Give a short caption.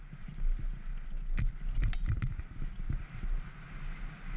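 Downhill mountain bike descending a dirt trail at speed.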